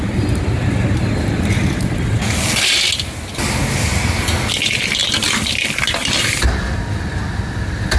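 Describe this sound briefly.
Busy street-market background with a steady low rumble.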